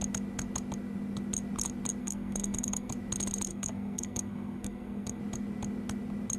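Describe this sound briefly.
Detent clicks of a CNC-style incremental rotary encoder handwheel being turned by hand.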